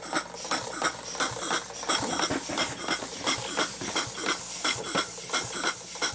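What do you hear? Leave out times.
Small model steam engine running at a steady speed.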